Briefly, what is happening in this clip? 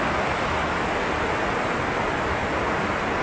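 Steady loud rushing noise from riding an electric unicycle through a road tunnel: passing traffic and air rushing over the microphone, echoing off the tunnel walls.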